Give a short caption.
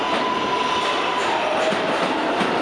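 New York City subway train accelerating out of the station.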